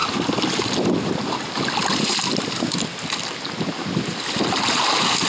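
Wind buffeting the microphone over small lake waves lapping, with splashing building near the end as a paddler under a capsized sea kayak sweeps up in an attempt to roll it back upright.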